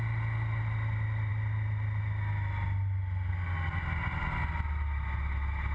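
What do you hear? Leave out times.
KTM 990 SMR's V-twin engine running under way, heard close at its silencer.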